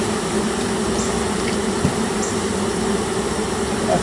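A mass of honeybees buzzing steadily, a low even hum, as the colony crawls over and into a hive box.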